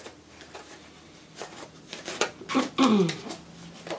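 A cardboard yarn advent-calendar box and its mini skeins being handled, with a few soft knocks and rustles. About three seconds in comes a short voice-like hum that falls in pitch, the loudest sound of the moment.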